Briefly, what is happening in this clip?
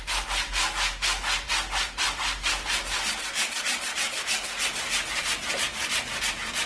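Bar clamps and metal tools clicking and knocking against a thick wood block as it is clamped up.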